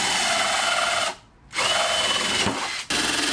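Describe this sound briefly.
Cordless drill with a half-inch bit boring through PVC pipe, the motor whining steadily in several runs.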